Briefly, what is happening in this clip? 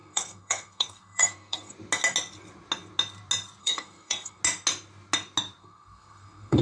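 Spoon and plate clinking against a glass mixing bowl as ground spices are knocked off the plate into it.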